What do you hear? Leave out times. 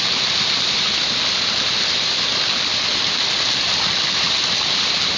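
Waterfall: a steady rush of falling water.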